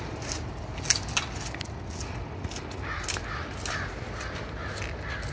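A bird giving a quick run of short, harsh calls, about seven of them in the second half. A few faint footstep ticks come early on.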